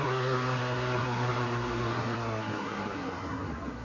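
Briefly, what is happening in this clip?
Car engine heard from inside the cabin, accelerating hard through the gears on a timed acceleration run.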